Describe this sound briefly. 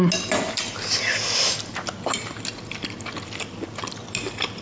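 Close-up eating sounds: chewing a mouthful of noodle soup, with metal fork and spoon clicking against a ceramic bowl. Two short hummed 'mm' sounds falling in pitch.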